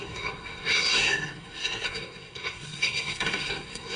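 Metal spatula and spoon scraping and rubbing against a non-stick pan as they work under a frying besan-and-egg omelet to loosen it for flipping. There are several uneven strokes, the loudest about a second in.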